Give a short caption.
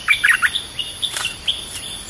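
Bulbuls calling back and forth with short whistled notes and chirps.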